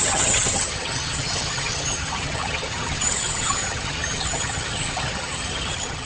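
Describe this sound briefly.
Outdoor insect ambience.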